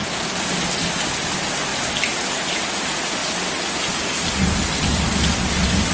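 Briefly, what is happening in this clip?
Heavy rain pouring down steadily, splashing on wet ground and puddles.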